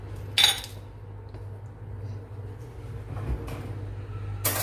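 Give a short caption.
A metal spoon clinking and knocking against kitchen dishes and a blender jar.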